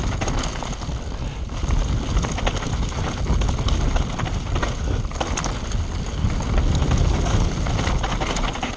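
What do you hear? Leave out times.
Scott Spark full-suspension mountain bike ridden fast down a rocky singletrack: wind buffeting the camera microphone over the rumble of the tyres, with frequent clatter and knocks as the bike hits stones.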